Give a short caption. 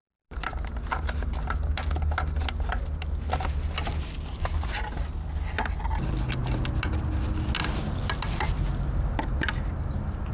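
Flat-blade screwdriver prying and scraping at the plastic housing of a Toyota Yaris side mirror: many irregular sharp plastic clicks and scrapes, with crackling of the bubble wrap it rests on, over a steady low hum.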